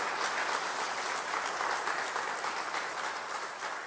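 Concert audience applauding: dense, steady clapping that slowly begins to fade near the end.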